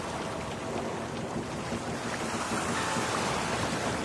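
Steady rush of wind and ocean surf.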